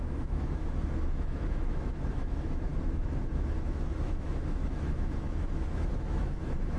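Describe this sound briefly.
Car driving along at road speed, heard inside its cabin: a loud, steady low rumble of engine and tyre noise.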